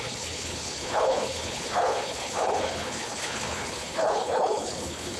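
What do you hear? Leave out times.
A dog barking.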